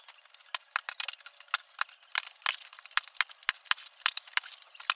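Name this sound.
plastic bottle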